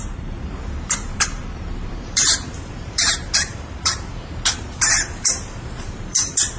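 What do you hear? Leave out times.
Hamster squeaking.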